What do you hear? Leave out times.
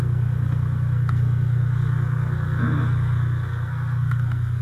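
Fire engine's engine running steadily, its pitch stepping up and down a few times.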